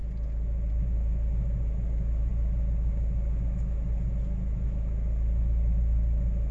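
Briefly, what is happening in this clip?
Steady low vehicle rumble.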